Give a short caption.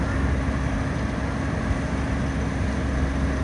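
A car driving at steady speed: a steady hum with low rumble and road noise.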